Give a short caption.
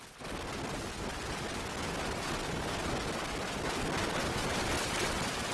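Harsh, loud static-like noise, a crackling hiss spread across all pitches with no tune audible, from an audio distortion effect.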